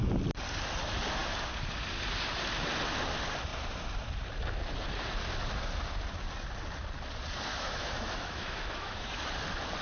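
Steady rushing noise with no distinct events. A louder low rumble drops away abruptly about half a second in.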